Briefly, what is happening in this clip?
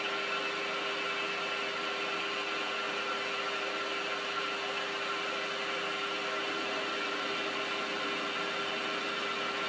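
Small metal lathe running steadily while a 12 mm three-flute end mill held in its three-jaw chuck mills a slot in a steel slide, a steady whine with several held tones.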